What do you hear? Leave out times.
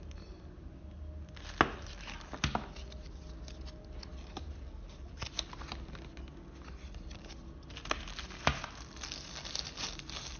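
Small paperboard box being handled and unpacked: card flaps and inserts rustling and scraping, with sharp clicks and snaps scattered throughout.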